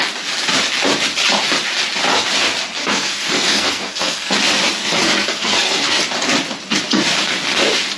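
Black plastic wrapping crinkling and rustling in quick irregular crackles as it is pulled and torn off a package by hand.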